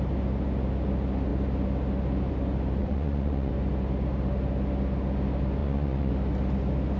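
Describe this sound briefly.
Scania truck's diesel engine running steadily at cruising speed, heard inside the cab as an even low drone mixed with road and tyre noise.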